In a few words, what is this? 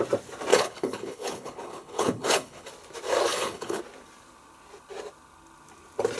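washing machine door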